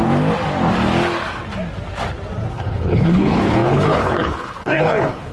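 Dodge Challenger Scat Pack's 6.4-litre HEMI V8 revving up and falling back twice, once at the start and again about two and a half seconds in, as it does donuts with its rear tyres spinning in a steady hiss.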